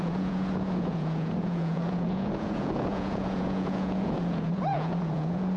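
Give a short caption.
Yamaha GP1800R SVHO jet ski's supercharged four-cylinder engine running steadily under way, over a loud rush of water and wind.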